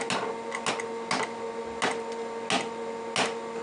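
A computer mouse button clicked over and over: a quick few clicks, then single clicks about every two-thirds of a second. A steady electrical hum runs underneath.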